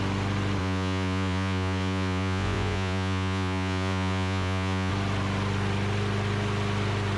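Briggs & Stratton Quantum single-cylinder four-stroke engine on a Toro Recycler mower running steadily, its carburetor freshly cleaned.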